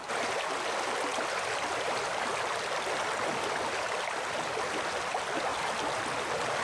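Shallow spring creek running over a gravel riffle: a steady rush of water that comes up suddenly a moment in and then holds even.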